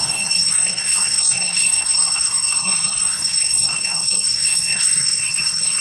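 Steady high-pitched insect drone, one tone with overtones that pulses faintly. A few soft rustles or taps come through it.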